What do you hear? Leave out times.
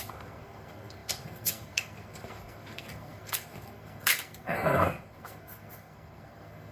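Snow crab leg shells and a fork clicking and cracking in a string of sharp, scattered clicks as meat is picked out of the shell.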